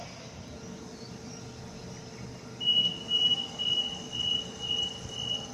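Sydney Trains Waratah electric train's door-closing warning: a high beep repeating about twice a second, starting about two and a half seconds in, over a steady hum, as the train prepares to depart.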